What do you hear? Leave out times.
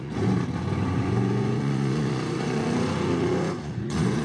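Modified off-road truck engines revving hard as they push through a mud bog, the pitch rising and falling with the throttle.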